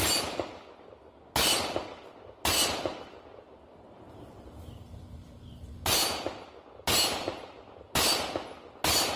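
Freedom Ordnance FX-9 9 mm AR-style pistol firing eight single semi-automatic shots: three shots about a second apart, a pause of about three seconds, then five more about a second apart. Each report is followed by a short ringing ping as the bullet strikes a steel target.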